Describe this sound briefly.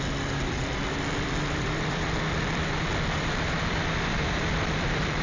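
Yamaha FZ1 motorcycle's inline-four engine running while riding.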